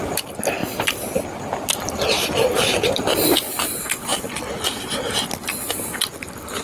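A person eating by hand, close-miked: wet chewing and lip-smacking with irregular sharp clicks, a few a second, as rice and smoked pork are worked in the mouth and fingers.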